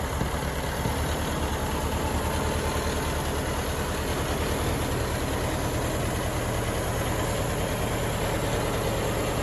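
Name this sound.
bus engine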